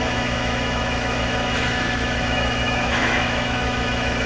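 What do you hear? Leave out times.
Haas EC-630 horizontal machining center running with its fourth-axis rotary table turning the pallet.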